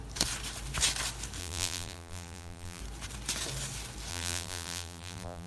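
Cardboard trading cards from a stack of 1987 Donruss baseball cards sliding and rustling against each other as they are flipped through by hand. The rustling comes as a handful of faint, short swishes about a second apart.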